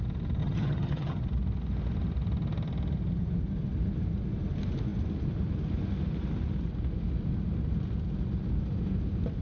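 Jet airliner cabin noise heard from inside the cabin: a loud, steady low rumble of engines and airflow as the plane speeds past runway lights.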